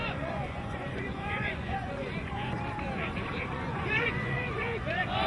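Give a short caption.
Scattered distant shouts and calls from ultimate frisbee players and sideline spectators across an open field.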